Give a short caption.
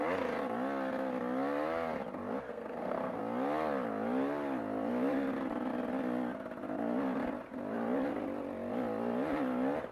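Dirt bike engine revving up and down over and over as the bike picks its way up a rocky climb, with scattered knocks and clatter from the bike on the rocks.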